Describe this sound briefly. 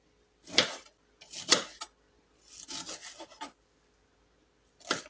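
Chef's knife chopping a shallot on a wooden cutting board.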